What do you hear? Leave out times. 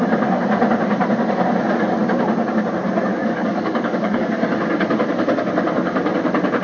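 Double-headed steam locomotives, LMS Jubilee 4-6-0 45690 Leander and 8F 2-8-0 48151, working hard with a fast, steady beat of exhaust, out of sight past the bridge.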